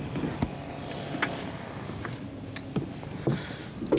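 A handful of light, separate clicks and knocks from fishing rods and reels being handled against the deck of a bass boat, over a low steady background.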